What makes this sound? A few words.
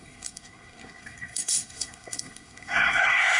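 rooster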